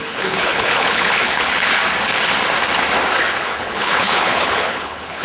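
Fabric wing bag rustling and swishing as it is dragged off a folded flexwing microlight wing, in several long surges.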